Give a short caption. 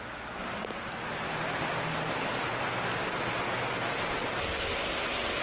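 Steady hiss of rain on a wet street.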